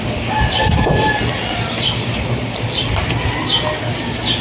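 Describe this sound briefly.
Birds chirping and calling outdoors in short repeated calls.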